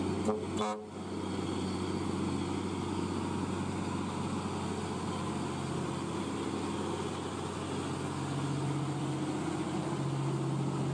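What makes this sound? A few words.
truck engine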